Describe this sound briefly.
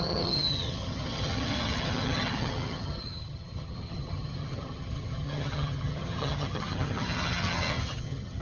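Vehicle engines running on a road.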